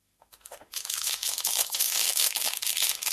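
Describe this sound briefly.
Foil booster-pack wrapper being torn open and crinkled by hand, in irregular ripping and crackling bursts.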